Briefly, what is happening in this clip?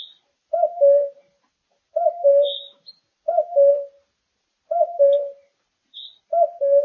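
Common cuckoo calling its two-note "cu-coo", a higher note dropping to a lower one.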